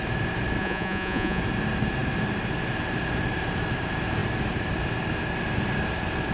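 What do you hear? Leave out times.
Steady rumble of vehicle engines, with a thin, steady high whine over it.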